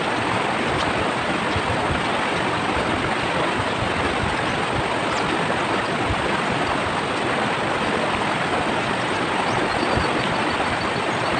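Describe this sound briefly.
Shallow river water rushing steadily over rocks and stones, an even hiss with no pauses.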